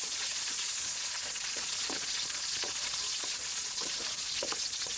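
Bacon sizzling in hot oil in a frying pan: a steady hiss with scattered small pops and crackles.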